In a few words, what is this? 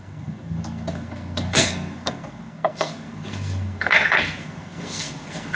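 cutting machine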